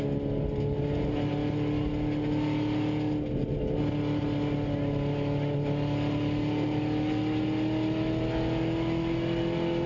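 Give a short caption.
Subaru rally car's flat-four engine pulling hard under load, heard from inside the cabin over gravel and road noise.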